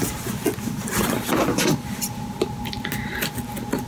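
Scattered light knocks and rustles of a cardboard subscription box and its contents being picked up and handled, the sharpest knock about one and a half seconds in.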